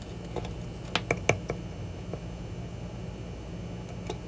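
Small clicks and taps of a soldering iron and wire lead against a charger's circuit board while a wire is desoldered: a quick cluster of about three clicks a little over a second in, then scattered faint ticks over a low steady hum.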